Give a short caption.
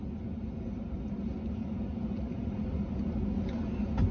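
Steady low rumble of an idling vehicle heard from inside the cabin, growing slightly louder.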